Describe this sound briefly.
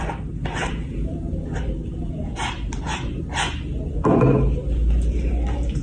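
Spatula scraping and tapping in a plastic mixing bowl while scooping whipped shea butter: a scatter of soft scrapes and clicks.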